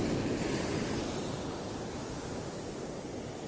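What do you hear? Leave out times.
Small sea waves washing onto a pebble beach.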